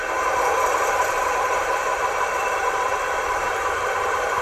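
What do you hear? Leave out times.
Sound decoder of an H0 BR 218 diesel locomotive model playing a steady diesel engine idling sound through the model's small onboard speaker.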